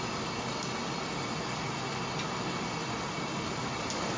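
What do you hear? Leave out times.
Steady roar and sizzle of a grill cooking whole red bell peppers.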